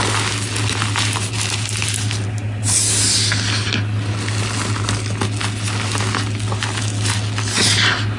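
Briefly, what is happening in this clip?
Hands squeezing, crumbling and sifting a heap of dry white powder with glitter mixed in: soft continuous crunching and crumbling, with several longer hissing pours as handfuls of powder fall back onto the pile.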